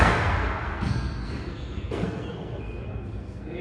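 Squash ball struck hard and cracking off the court wall just after the start, the bang echoing around the court, followed by two weaker ball knocks about a second apart; spectators' voices after.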